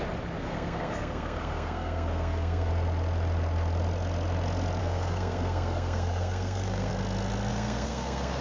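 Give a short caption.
John Deere 6410 tractor's diesel engine running while it backs a loaded forage wagon.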